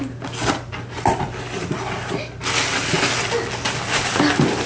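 Tissue paper and wrapped packages rustling as they are pulled out of a cardboard box: a few light taps and knocks in the first half, then continuous crinkly rustling from about halfway.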